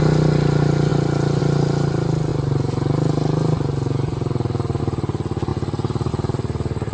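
Honda 300EX ATV's single-cylinder four-stroke engine running steadily as the quad rides away, slowly growing fainter.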